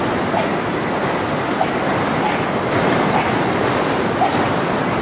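Steady rushing of a river, with a few faint clicks over it near the middle and end.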